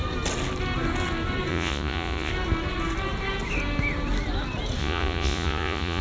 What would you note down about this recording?
near a children's playground, trumpeters in the background, walkers, may 1st . (sennheiser ambeo smart headset)